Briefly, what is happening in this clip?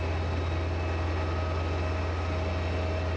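SNCF CC 72100-class diesel locomotive with its Pielstick engine working hard, pulling a Corail Intercités train away from the platform.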